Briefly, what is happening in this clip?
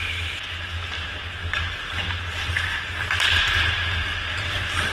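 Ice hockey rink sounds heard from the goalie's position: skate blades scraping the ice and sharp clacks of sticks and puck, scattered through the stretch, over a steady low arena hum.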